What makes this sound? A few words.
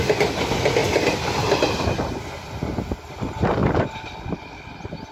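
train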